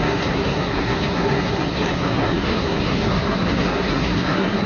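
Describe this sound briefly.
Diesel engine of a backhoe loader running steadily, with people's voices under it.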